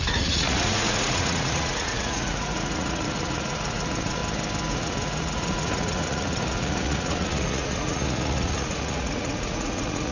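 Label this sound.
truck engine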